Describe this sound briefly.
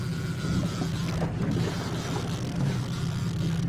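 Boat's outboard motor idling with a steady low hum, under wind and water noise.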